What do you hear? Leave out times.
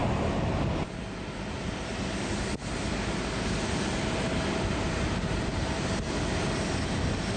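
Airport apron noise dominated by a steady jet aircraft engine roar.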